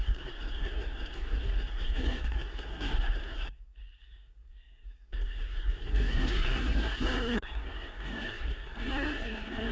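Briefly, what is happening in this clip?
KTM 250 XC two-stroke single-cylinder dirt bike engine revving up and down as the bike is ridden hard along a trail, with wind buffeting the helmet-camera microphone.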